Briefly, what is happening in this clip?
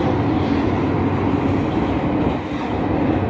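Freight train boxcars rolling past, a steady, continuous noise of wheels on the rails.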